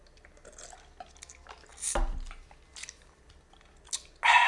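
A man drinking juice: small wet mouth clicks and swallows, a louder thump about two seconds in, and a breathy exhale near the end.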